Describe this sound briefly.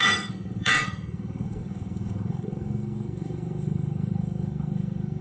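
Hand hammer striking steel on an anvil, the blade steel cut from an old bearing ring being forged. About ten sharp, ringing blows come in groups of two or three.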